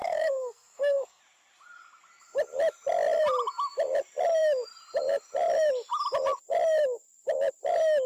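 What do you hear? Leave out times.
Dove calls mixed together.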